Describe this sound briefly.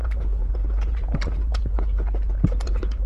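Close-miked eating sounds.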